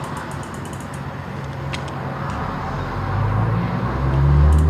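Plastic and metal parts of a hand-turned SSS clutch demonstration model clicking and rubbing: a quick run of light clicks in the first second, a single click about two seconds in, and a low rubbing hum that grows louder toward the end.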